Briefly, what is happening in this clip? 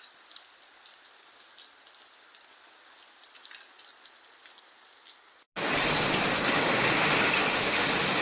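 Rain falling.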